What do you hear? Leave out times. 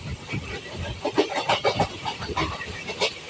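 Gomti Nagar Express passenger train running on the rails, heard from an open door or window: irregular wheel thumps and clacks over rail joints with rattling.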